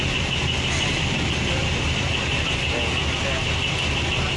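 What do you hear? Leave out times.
Emergency vehicle engines idling steadily, a low hum with a constant high-pitched whine above it, while indistinct voices of responders talk in the background.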